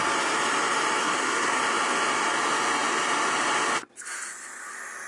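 Handheld propane torch burning with a loud steady hiss, cut off abruptly about three and a half seconds in, followed by a quieter hiss.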